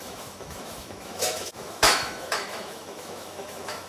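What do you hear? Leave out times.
Three sharp knocks.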